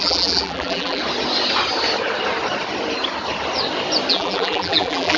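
White-eyes giving short, high chirps, with a quick run of brief notes about three and a half seconds in.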